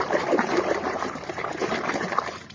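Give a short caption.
Water sloshing and splashing in a tub as a hand swishes a toy through muddy, soapy water to wash it.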